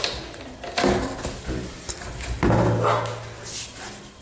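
Handling knocks as a corded rotary hammer drill is lifted out of its hard plastic carry case: three sharp knocks spaced about a second apart, the loudest about two and a half seconds in, followed by a brief low hum. The drill is not running.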